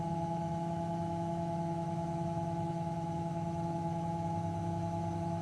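Beko washing machine in its final spin, the drum turning at a steady high speed with the motor's hum and whine holding one pitch.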